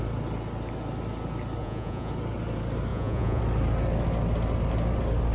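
2019 4-ton American Standard Silver 13 central air conditioner condensing unit running: a steady compressor hum under the rush of air from its condenser fan.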